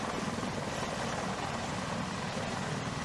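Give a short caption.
Mil Mi-35M attack helicopter's rotors and twin turboshaft engines running close by as it hovers low and rolls on the ground: a steady, loud rotor noise with a high, even turbine whine.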